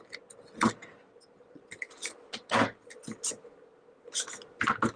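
Hard plastic playset pieces clicking and knocking together as a balcony is pushed onto a castle wall until it snaps into place: about six sharp clicks, the loudest about halfway through.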